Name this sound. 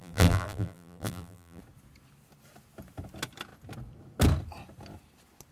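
car door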